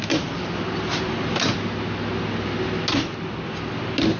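A few sharp clicks and knocks from kitchen cabinet doors being handled, about five in four seconds, the loudest two near the end, over a low steady hum.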